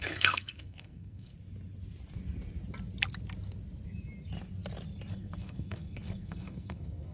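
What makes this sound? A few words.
wok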